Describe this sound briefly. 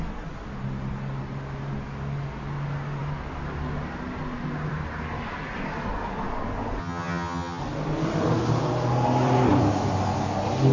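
City road traffic: vehicle engines running.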